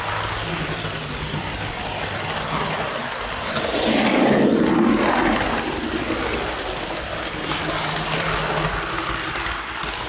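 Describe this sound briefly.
Model train running on its track, heard close up from a car that carries the camera.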